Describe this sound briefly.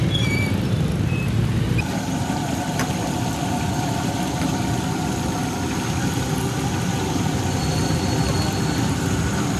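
Street traffic: motorcycles and motorized tricycles running and passing, a dense low engine rumble.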